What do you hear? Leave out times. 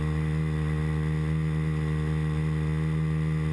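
A .90-size four-stroke nitro (glow) engine on an RC airplane running steadily in flight, heard from on board the aircraft.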